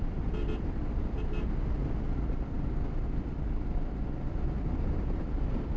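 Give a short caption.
Wind rush and the Royal Enfield Interceptor 650's parallel-twin engine running at steady highway cruising speed, its exhaust fitted with dB killers.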